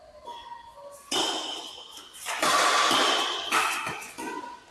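Badminton doubles rally in an echoing hall: rackets strike the shuttlecock and the players call out, with three sharp loud moments, the loudest about two and a half seconds in.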